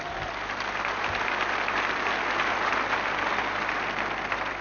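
Huge open-air crowd applauding: a dense wash of clapping that swells over the first couple of seconds, holds, then eases off.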